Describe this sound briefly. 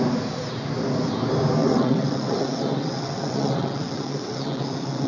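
Electric-powered E-flite P-47 Thunderbolt RC warbird droning from high overhead.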